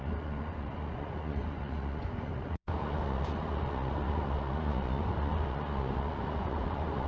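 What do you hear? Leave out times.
Cabin noise of a JR E129 series electric train running at speed: a steady rumble of wheels on the rails with running-gear hum.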